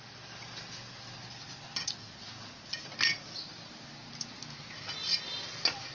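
A steel cleaver and knives tapping and clinking against a china plate and a wooden chopping block, about eight separate sharp taps spread out, a few of them with a short ringing clink.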